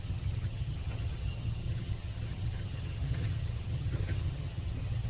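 Forest ambience: a steady low rumble, a thin high steady drone like insects, and two short, very high falling chirps about a second in.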